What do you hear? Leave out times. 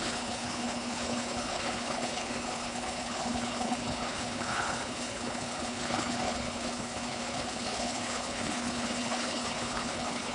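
Steady hum and hiss of a miniature reef aquarium's running equipment, its pumps and circulating water.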